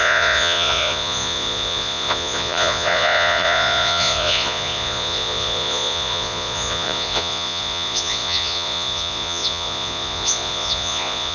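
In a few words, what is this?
rooster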